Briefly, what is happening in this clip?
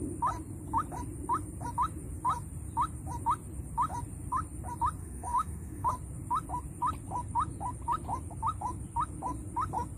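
White-breasted waterhen (ruak-ruak) calling.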